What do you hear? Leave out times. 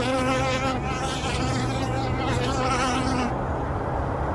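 Honey bees humming steadily in a hive that has come through winter alive. A single bee buzzes loudly close by.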